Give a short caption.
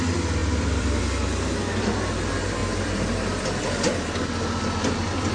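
Heavy diesel engines of a tracked excavator and a wheel loader working in mud and rock, the engine note rising and falling with the load, with a few sharp knocks.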